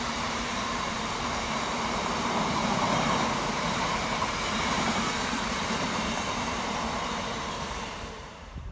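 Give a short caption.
Freight train running through a station at speed: it grows louder as it approaches, and as the locomotive passes a high tone drops in pitch.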